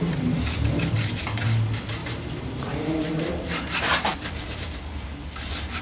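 A small paintbrush scrubbing polyester resin onto the rough fibreglass top of a skeg: a run of short, scratchy strokes.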